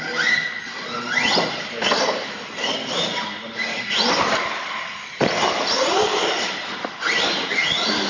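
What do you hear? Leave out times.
R/C monster truck driving hard on a smooth concrete floor: its electric motor whines, rising in pitch again and again with each burst of throttle, with tyres squealing on the concrete.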